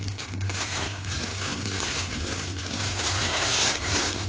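Grey plastic poly mailer bag crinkling and rustling as it is handled, loudest a little before the end.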